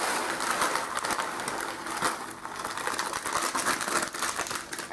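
Plastic bag crinkling and rustling as muesli and dried fruit are shaken out of it, a dense steady crackle that eases a little near the end.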